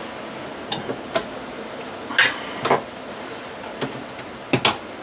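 Short, sharp clicks and snaps of a hand tool being worked on light-fixture wires to strip their insulation: scattered single clicks, a louder one about two seconds in and another near the end.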